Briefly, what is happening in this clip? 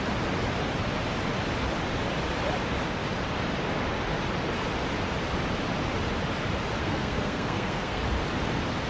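Reichenbach Falls, a large alpine waterfall, heard close up: the water plunging down makes a loud, steady rushing noise.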